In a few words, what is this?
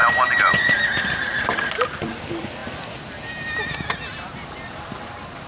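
horse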